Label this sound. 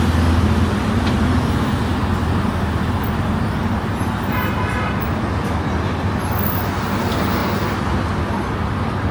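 traffic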